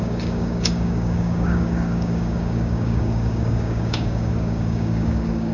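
Chevrolet Silverado Z71 pickup's engine idling with a steady low hum, with a light click about half a second in and another about three and a half seconds in.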